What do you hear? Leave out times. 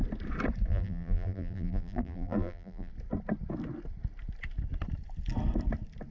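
Water around an underwater camera housing on a speargun.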